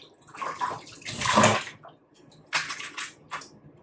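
Water being worked into wet curly hair and the hair scrunched, giving wet hissing and squishing. The longest and loudest hiss comes about one and a half seconds in, followed by several shorter ones.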